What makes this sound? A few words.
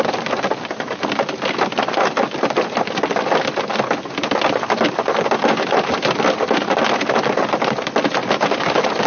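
rain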